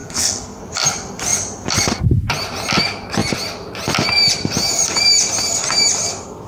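Arrma Granite 4x4 RC truck driving in short bursts on a hard floor: a high electric whine from its drivetrain rises and falls with each burst, mixed with sharp clicks and knocks from the chassis and tyres. The sound cuts off suddenly near the end.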